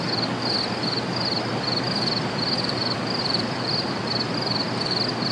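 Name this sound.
cricket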